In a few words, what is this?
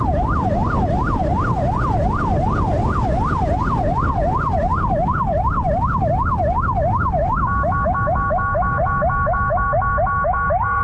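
siren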